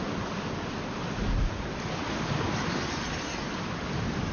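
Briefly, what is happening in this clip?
Floodwater rushing steadily, with wind gusting on the microphone.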